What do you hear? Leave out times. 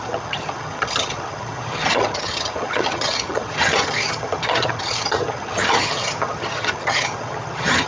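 1997 Chevy Cavalier 2.2-liter four-cylinder engine turned over slowly by hand with a ratchet: ratchet clicks and irregular sharp knocks as the thrown connecting rod clunks around in the crankcase.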